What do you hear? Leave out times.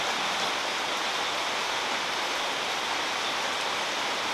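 A steady, even hiss like falling rain, holding one level throughout.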